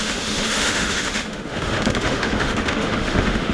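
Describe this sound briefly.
Wind buffeting a helmet-mounted action camera's microphone with the rumble of mountain bike tyres rolling over the trail, steady throughout.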